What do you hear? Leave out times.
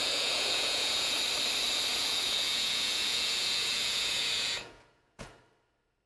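Long draw on a wide-open Arctic sub-ohm tank fired at 40 watts.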